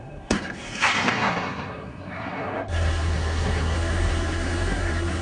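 A sharp crack about half a second in, followed by a short noisy rush. From about two and a half seconds in, the engine of an open-topped 4x4 running steadily with a low hum.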